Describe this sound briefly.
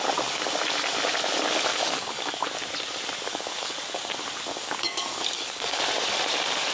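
Nimki (triangles of flaky dough) deep-frying in hot oil in a metal karai.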